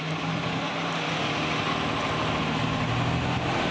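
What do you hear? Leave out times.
A Pierce Arrow XT fire engine's diesel engine rumbling as it pulls out.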